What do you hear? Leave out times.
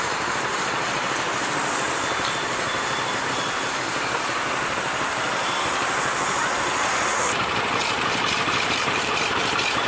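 Motor-driven sugarcane crusher running steadily.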